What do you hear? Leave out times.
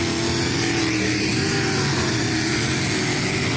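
Several dirt-track race car engines running together at racing speed under green flag. Their pitches rise and fall as the engines rev up and back off.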